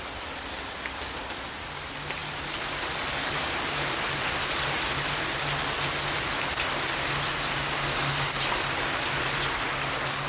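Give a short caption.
Steady rain with scattered drop ticks.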